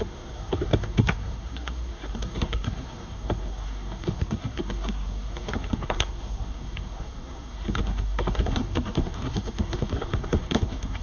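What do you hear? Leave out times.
Typing on a computer keyboard: rapid, irregular key clicks in runs with short pauses, over a low steady hum.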